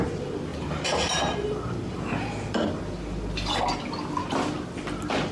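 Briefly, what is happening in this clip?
Kitchen clatter: a string of scattered clinks and knocks from dishes, cutlery and a bottle or glass being handled and set down on the counter.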